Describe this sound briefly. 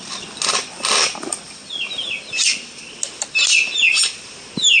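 Small birds chirping in short falling notes, with scattered sharp knocks and rustles in between.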